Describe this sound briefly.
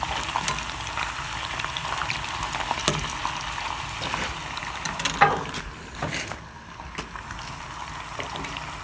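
Chunks of beaver meat frying in hot oil in a cast-iron skillet: a steady sizzle thick with small crackles and pops.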